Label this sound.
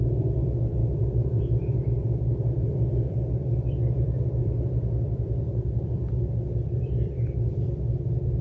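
hum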